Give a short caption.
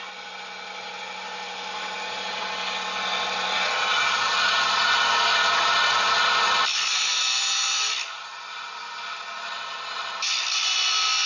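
Abrasive cut-off saw running steadily.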